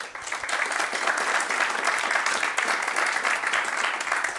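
An audience applauding, many hands clapping together, breaking out all at once and holding steady.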